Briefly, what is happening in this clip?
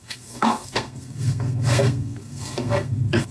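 Hands kneading soft bread dough on a floured wooden table: irregular soft thumps as the dough is pressed and slapped against the wood, with rubbing and scraping between them.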